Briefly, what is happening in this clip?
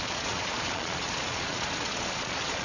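Heavy rain falling steadily on a flooded street and wet pavement, a dense, even hiss of drops splashing on standing water.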